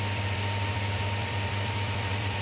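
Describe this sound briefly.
Climate-control fan of an enclosed Ferris wheel cabin running steadily: an even whir with a constant low electrical hum and a faint thin whine.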